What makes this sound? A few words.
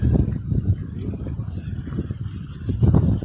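wind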